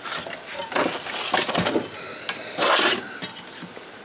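Small clinks and knocks of metal parts and hand tools being handled during disassembly, with a short scraping rustle about three seconds in. The sharpest knock comes about a second in.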